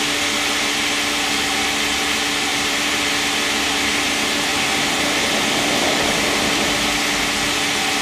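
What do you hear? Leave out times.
2010 Toyota Camry's 3.5-litre V6 idling steadily, heard from in front of the car with the hood closed, which muffles it; it sounds pretty quiet.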